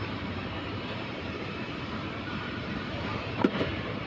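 Steady rumble and hiss of running machinery, with two sharp clicks about three and a half seconds in.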